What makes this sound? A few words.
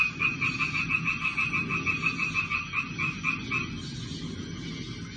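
frog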